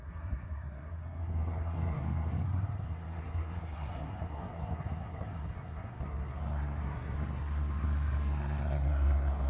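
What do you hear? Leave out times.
Road traffic, heavy trucks and cars going by, a low rumble that swells and fades several times as vehicles pass.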